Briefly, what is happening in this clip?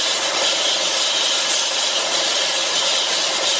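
Combination bench grinder and belt sander switched on with a click and spinning up to speed.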